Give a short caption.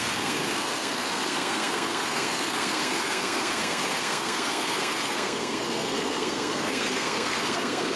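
Lower Falls of the Yellowstone River: a large waterfall's steady rush of heavy water plunging over its brink, heard close up.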